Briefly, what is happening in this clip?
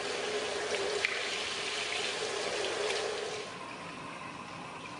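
Hot-spring water pouring steadily into a stone bath.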